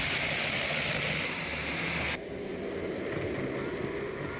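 Three-rail O-gauge model trains running past close by. A model subway train rumbles by with a loud, steady rushing noise. It cuts off abruptly a bit over two seconds in, giving way to a quieter, lower rumble from a streamlined passenger train running on another layout.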